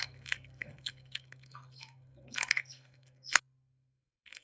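Asian small-clawed otter chewing its food with its mouth open: a run of irregular crunches and smacks, the loudest a second or so before the sound cuts off abruptly, about three and a half seconds in.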